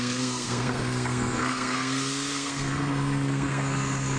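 Volkswagen Mk4 GTI's 1.8 L turbocharged four-cylinder engine droning steadily while driving, heard from inside the cabin, its exhaust loud and truck-like from a broken flex pipe. A high hiss rises and falls twice over it.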